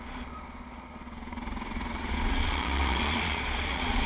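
Dirt bike engine running while riding, its pitch rising as the rider accelerates about two seconds in, with wind rumble on the microphone growing louder along with it.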